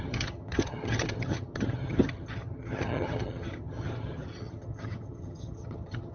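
Handling clicks and scrapes as a tracer unit is screwed onto the threaded muzzle of a TTI Pit Viper airsoft pistol, with one sharper click about two seconds in. A low steady hum runs underneath.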